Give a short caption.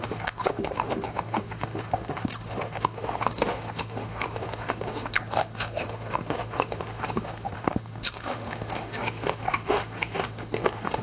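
Close-miked crunching and chewing of crispy gim-bugak, fried seaweed chips coated in glutinous rice and sesame, with dense crackles running throughout. A low steady hum lies underneath.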